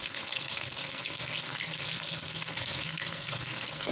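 Marinated chicken pieces deep-frying in oil in a karahi over lowered heat: a steady sizzle flecked with small crackles. A short knock sounds about four seconds in.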